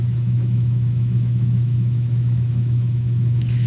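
A steady low electrical hum with faint hiss, unchanging and with no other sound. It is hum picked up in the recording's microphone chain, the same hum that runs under the narration.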